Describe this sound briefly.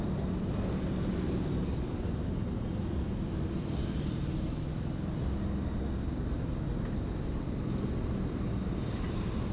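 City street traffic heard from a moving bicycle: a steady low rumble of vehicles and road noise, with no break.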